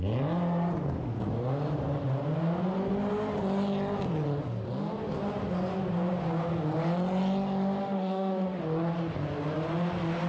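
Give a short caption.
Nissan 240SX engine revving hard.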